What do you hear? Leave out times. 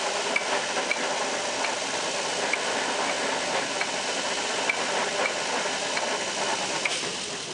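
LeBlond NK heavy-duty engine lathe running, its large four-jaw chuck turning on the variable DC drive, with a steady mechanical rattle and hiss.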